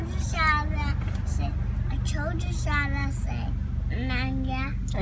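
A child's voice singing and vocalizing without clear words, in several short phrases with some held notes, over the steady low hum of the car heard from inside the cabin.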